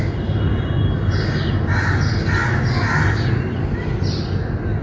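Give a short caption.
Several birds calling: many short, high chirps repeat throughout.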